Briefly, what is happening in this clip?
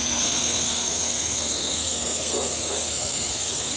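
Kärcher K3 Power Control electric pressure washer spraying a jet of water onto a car's side panels and sills on its medium setting, a steady hiss of spray against the bodywork.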